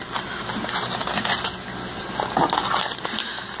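Plastic food pouches crinkling and rustling softly as they are handled, with a few sharper crackles.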